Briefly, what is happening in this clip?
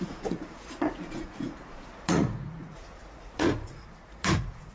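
Meat cleaver chopping through lamb meat and a shank bone on a wooden cutting board.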